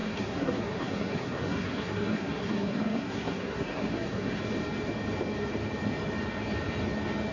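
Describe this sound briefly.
Freight train cars (tank cars, boxcar, autoracks) rolling past close by: a steady rumble and clatter of steel wheels on the rails, with faint thin high tones held over it.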